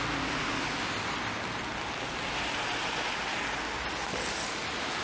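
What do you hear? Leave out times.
Steady rain falling on a wet city street.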